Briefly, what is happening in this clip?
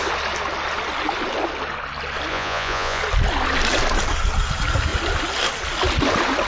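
Small waves lapping and washing onto a sandy riverbank in a steady hiss, with a few low rumbling bumps at times.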